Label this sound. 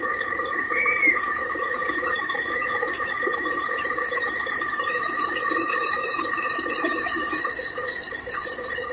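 tow truck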